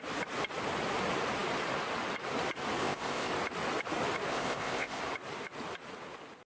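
Cleaver chopping a red onion on a wooden cutting board, a series of short chops at an uneven pace, over the steady rush of a river. The sound drops out briefly near the end.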